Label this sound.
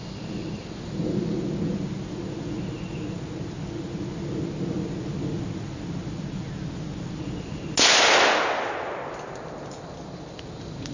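rifle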